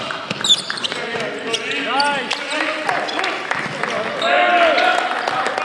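A basketball bouncing repeatedly on a hardwood gym floor during live play, with short squeaks of sneakers and players' shouts mixed in.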